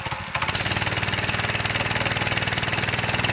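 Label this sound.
small engine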